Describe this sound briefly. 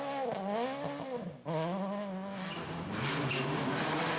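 Rally car engines revving hard on a stage. The pitch climbs steeply and drops back again and again with each gearshift and lift-off, as several cars go through in turn.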